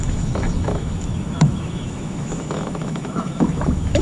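Gear being handled on a plastic fishing kayak: one sharp click about one and a half seconds in and a few knocks near the end, over a steady low hum.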